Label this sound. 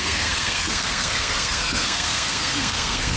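foam sprayer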